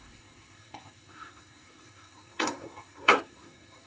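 Three short, sharp clicks in the kitchen, under a second apart, with faint background between them.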